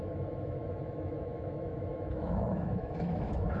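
Steady hiss and hum of radio gear, with a steady mid-pitched tone coming on near the end.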